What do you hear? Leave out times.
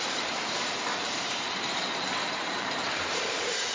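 Sleeve labelling machine running with hot air guns blowing to shrink plastic sleeves onto jar necks: a steady, even rushing noise of fans and machinery.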